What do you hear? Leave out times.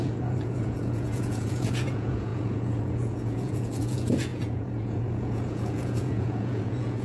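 Knife knocking and scraping on a plastic cutting board while cooked pork is trimmed and cut, a few sharp knocks scattered through.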